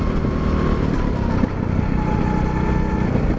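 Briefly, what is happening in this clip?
A 270 cc go-kart engine running at speed, heard from on board the kart.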